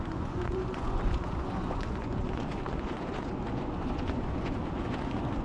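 Wind rumbling on the microphone and tyres hissing on wet pavement as an e-bike rides through rain and gusty wind, with scattered light ticks and a faint steady whine.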